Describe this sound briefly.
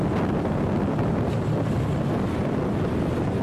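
Steady, loud rumbling noise inside a car's cabin as it creeps through traffic: engine and road noise, with a wind-like rush on the microphone.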